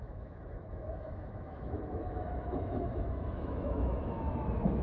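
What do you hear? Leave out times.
SEPTA Market–Frankford Line M-4 train arriving at an elevated station. Its rumble grows louder as it comes in.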